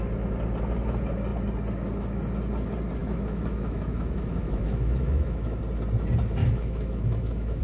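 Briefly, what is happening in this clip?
Diesel engine of heavy earthmoving machinery running steadily.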